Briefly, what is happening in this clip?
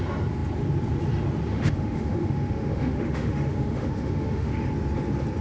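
Steady machinery rumble with a constant whine above it and a few scattered sharp clicks and knocks.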